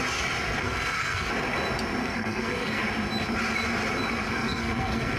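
Steam locomotive running as it approaches, heard from down the line as a steady low rumble with a few faint clicks.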